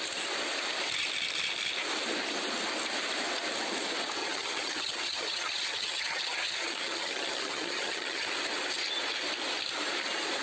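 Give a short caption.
A steady rushing, hissing noise, the field sound of sea-ice footage.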